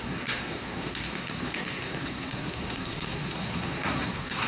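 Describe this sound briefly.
A raw egg frying in hot olive oil in a nonstick pan.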